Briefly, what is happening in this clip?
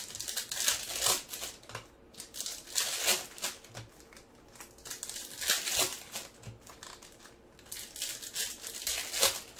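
Foil trading card packs being torn open and their wrappers crinkled, heard as irregular rustling bursts with small clicks.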